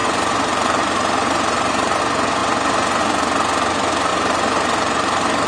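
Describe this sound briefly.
Super 8 film projector running: a steady mechanical whirr and rapid clatter from its motor and film-advance mechanism.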